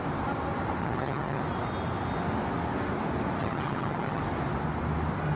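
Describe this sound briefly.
Steady city street traffic noise, with cars driving past close by.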